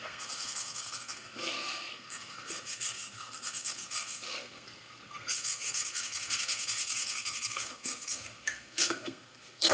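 Felt-tip pen scratching over paper in quick strokes, in three spells. Near the end come several sharp taps and a dull knock of pens being set down and picked up on a wooden table.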